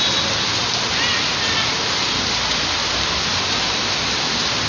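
Heavy rain pouring steadily onto a paved street, a dense even hiss that does not let up.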